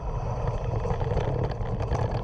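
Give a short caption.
Loud, continuous rattling and rushing noise from a bike-mounted camera riding a rough, rocky mountain-bike trail.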